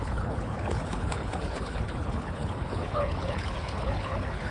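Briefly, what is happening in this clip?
Steady rush of water splashing and rippling from a flock of gulls bathing in open water.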